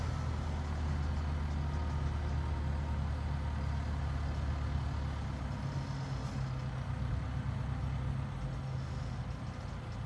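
Telehandler diesel engine running with a steady low hum while its raised bucket tips wood fines into a lorry trailer. There is a brief burst of noise just after the start, and the engine note eases slightly about halfway through.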